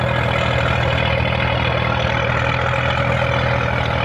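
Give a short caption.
Heavy diesel engines of a combine harvester and a stuck tractor running hard under load as the combine tries to pull the tractor free.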